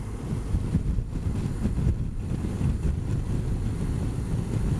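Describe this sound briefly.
Touring motorcycle riding at a steady road speed: a low, even engine and road rumble with wind noise on the microphone.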